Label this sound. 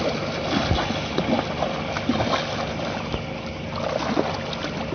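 water splashing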